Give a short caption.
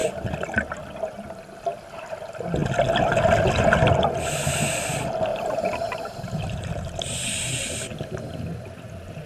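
Scuba diver breathing through a regulator.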